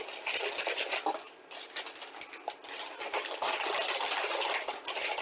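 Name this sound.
plastic bag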